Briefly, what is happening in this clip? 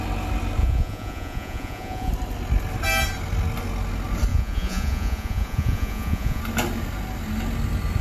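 Diesel engine of a compact crawler excavator running steadily under load as it tows a loaded truck up a dirt slope, a deep low rumble.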